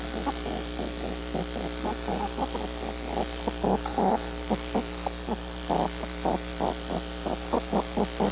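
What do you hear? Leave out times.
Steady electrical mains-type hum with many evenly spaced tones.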